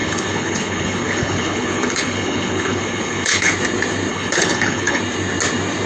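Five sharp clicks and taps of thin sunmica laminate pieces being handled on the workbench, two of them close together midway, over a faint steady room hum.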